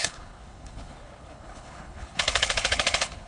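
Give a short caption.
Airsoft rifle firing on full auto in rapid bursts.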